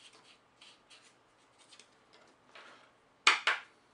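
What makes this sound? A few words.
sanding stick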